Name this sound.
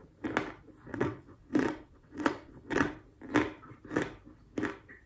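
chalk chewing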